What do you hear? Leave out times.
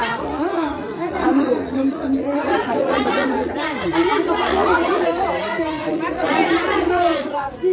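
Several women talking at once, their voices overlapping in loud, continuous chatter.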